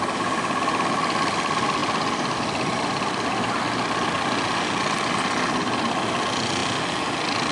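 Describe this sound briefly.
Outrigger fishing boats' engines running steadily, a constant drone with a high whine, over the wash of breaking surf.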